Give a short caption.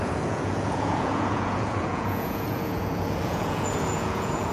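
ChS8 electric locomotive moving slowly through the station, a steady hum and rumble.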